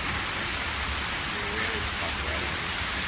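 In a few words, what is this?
rain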